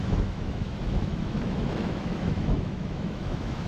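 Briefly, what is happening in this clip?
Wind buffeting a helmet-mounted action camera's microphone in wingsuit flight: a deep, steady rush of air.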